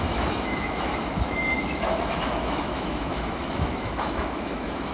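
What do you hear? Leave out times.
Freight train wagons rolling away over the rails, a steady rumble of wheels on track that slowly fades.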